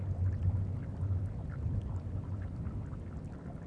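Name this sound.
glacier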